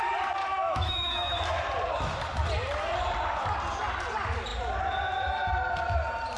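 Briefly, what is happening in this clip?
Volleyball players calling and shouting to each other, their voices echoing in a large sports hall, with sharp slaps of hands on the ball and the ball striking the floor now and then, over a steady low hum.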